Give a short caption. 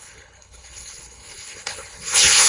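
Newspaper being torn by hand: a quiet start.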